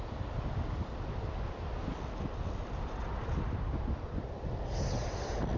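Wind buffeting the microphone over the steady rush of river water, with a short hiss about four and a half seconds in.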